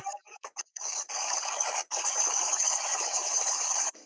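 A loud, steady rasping, rubbing noise that starts about a second in, breaks off for a moment near the middle, and then carries on, preceded by a few short scrapes.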